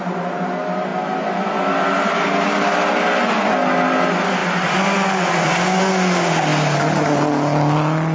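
Classic rally car's engine approaching at speed and growing louder, the revs rising and falling through gear changes, dropping about halfway through and then holding steady as the car comes close.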